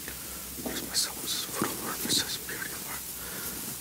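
A priest whispering a quiet prayer under his breath while purifying the chalice at the altar, with a few small knocks and rustles from handling the vessels and cloth.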